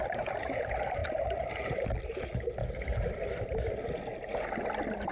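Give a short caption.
Muffled churning and bubbling water from a freestyle swimmer's arm strokes and kicks, heard through an underwater camera, with scattered low thumps.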